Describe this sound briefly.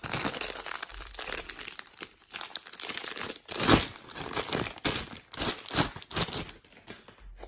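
A small plastic zip-lock bag crinkling and rustling as fingers open and handle it, mixed with the sticky clicks and crackles of slime being squeezed and stretched by hand. The crackling comes in dense, irregular runs with short pauses.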